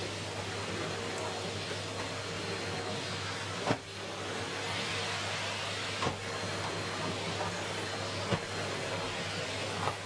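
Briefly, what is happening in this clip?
Numatic International (NRV-200) bagged cylinder vacuum cleaner running steadily while its floor tool is pushed back and forth over carpet. A few brief knocks sound over the motor's steady noise.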